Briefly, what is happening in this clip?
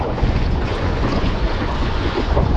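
Wind buffeting the microphone over a choppy sea, with water splashing against an inflatable kayak as it is paddled.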